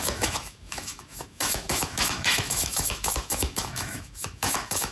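A deck of tarot cards being shuffled by hand: a quick, uneven run of soft card slaps and flicks, with a brief lull about half a second in.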